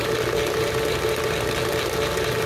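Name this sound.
stand mixer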